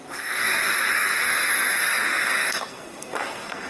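A vape draw through a Golden Greek Amadeus rebuildable atomizer on a box mod: a steady airy hiss with a faint high whine for about two and a half seconds, cut off by a sharp click. A few faint ticks follow near the end.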